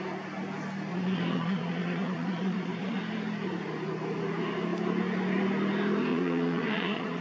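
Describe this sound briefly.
Steady, distant motor drone whose pitch wavers slowly up and down, over a faint hiss.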